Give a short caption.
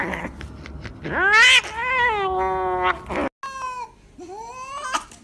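Cats yowling in protest while restrained in cones for a vet injection. First, loud, wavering yowls with long falling cries.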